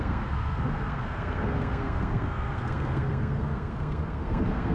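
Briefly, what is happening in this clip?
Wolf Warrior dual-motor electric scooter on the move on street tyres: wind rushing over a chest-mounted microphone over a steady road rumble, with short rising whines from the hub motors as it picks up speed.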